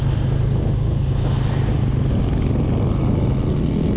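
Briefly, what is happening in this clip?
An engine running steadily, a low drone that holds one pitch.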